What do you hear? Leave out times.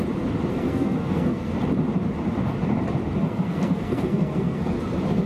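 Seibu Railway commuter train running along the line, heard from on board: a steady rumble of wheels on rails and motors.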